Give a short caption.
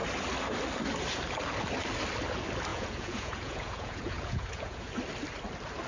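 Splashing and rushing water as a person wades through a shallow stream in rubber boots, the splashes swelling and easing as he moves.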